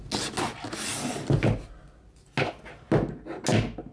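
A cardboard subscription box being opened and handled: a scraping rustle in the first second or so, then several sharp knocks and thumps of the cardboard.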